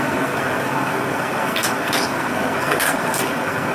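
Two cats eating dry kibble from ceramic food bowls: sharp clinks and clicks of kibble and teeth against the bowls, a pair about two seconds in and another pair around three seconds.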